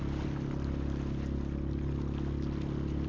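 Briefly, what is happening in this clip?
Suzuki outboard motor running under way, pushing an inflatable boat through choppy water. Its steady drone shifts abruptly in pitch a few times, over the rush of water and wake.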